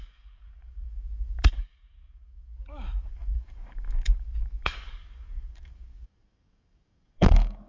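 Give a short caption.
A series of shotgun shots, sharp loud cracks.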